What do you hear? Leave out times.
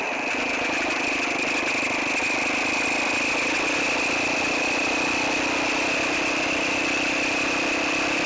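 Quad bike (ATV) engine running steadily under way on a dirt track, loud and close, its note breaking off briefly a few times. A steady high whine sits over the engine throughout.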